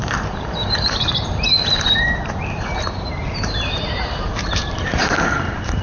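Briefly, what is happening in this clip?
Woodland songbirds singing in short chirps and gliding phrases, with scattered footsteps on a gravel forest track.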